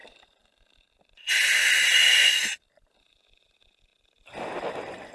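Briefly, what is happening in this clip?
Scuba diver breathing through an Apeks regulator in an OTS Guardian full face mask.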